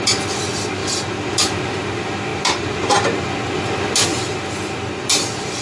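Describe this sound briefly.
Metal spatula stirring and scraping in a steel wok of cream sauce with prawns and squid.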